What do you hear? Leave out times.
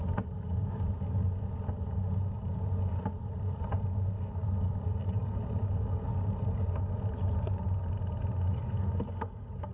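Steady wind buffeting on the microphone and road noise from a moving bike.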